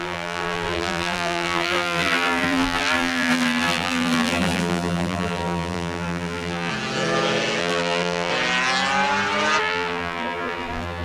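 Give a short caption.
Motorcycles passing one after another at speed on a race circuit. Each engine note rises as the bike approaches and drops as it goes away.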